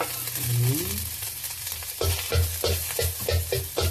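Grated garlic, galangal and turmeric sizzling in a little hot oil in a wok. About halfway through, a steady run of knocks, roughly three a second, joins the sizzle.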